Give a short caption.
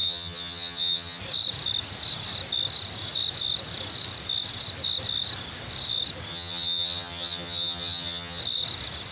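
Crickets chirping.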